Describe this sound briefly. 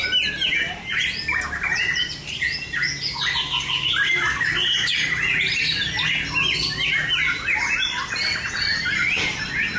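Many caged white-rumped shamas (murai batu) singing at once, a dense, overlapping stream of whistled phrases, chirps and harsh notes with no break.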